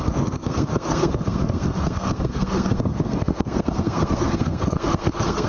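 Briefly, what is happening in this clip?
Loud wind and road noise of a van driving, picked up by a camera mounted on the van's side.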